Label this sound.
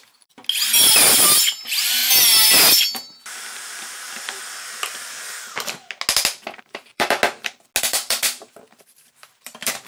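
circular saw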